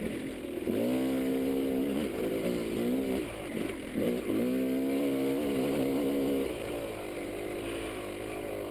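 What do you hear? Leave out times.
Yamaha dirt bike engine revving up and falling back again and again through the gears while riding a rough trail.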